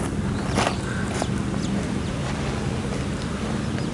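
A steady low hum runs throughout, with three short sharp clicks in the first second and a half.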